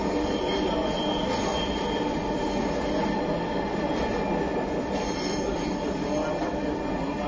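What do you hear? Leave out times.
Dhaka Metro Rail train running at speed, heard from inside the passenger car: a steady running noise of wheels on the track with steady tones from the running gear, and brief higher hissy patches now and then.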